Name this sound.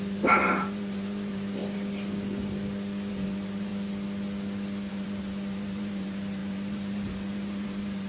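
ballast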